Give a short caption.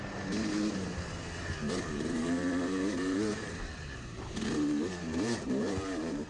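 Yamaha 250 two-stroke dirt bike engine heard on board, its pitch rising and falling over and over as the rider opens and closes the throttle and shifts through the gears.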